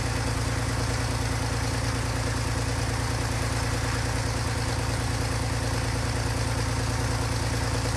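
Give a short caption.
Extra 300's Lycoming AEIO-540 six-cylinder, 300 hp aero engine running steadily during a ground test run.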